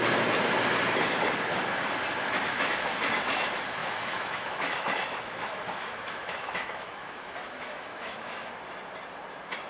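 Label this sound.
diesel train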